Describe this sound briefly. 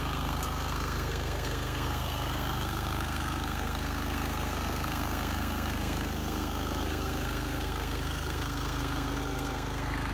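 Small engine of a walk-behind power weeder (mini rotary tiller) running steadily under load as its rotary tines churn the soil.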